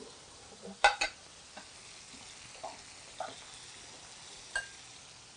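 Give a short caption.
Lemon pieces sizzling faintly in a frying pan, with a few light clinks of dishes.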